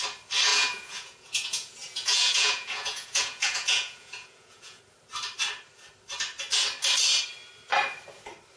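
Hex key driving screws into a steel frame tube: irregular bursts of metal scraping and clinking.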